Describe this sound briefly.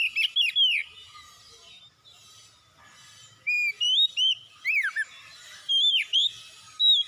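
Male oriental magpie-robin singing: bursts of rapid, clear whistled notes that sweep up and down.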